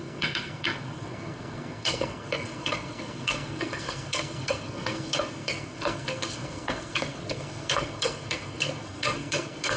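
Wooden spatula stirring garlic, onion and ginger sautéing in a little oil in a stainless steel pot, knocking and scraping against the pot about two or three times a second, with a light sizzle underneath.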